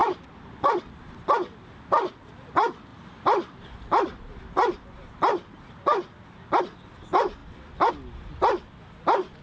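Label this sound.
dog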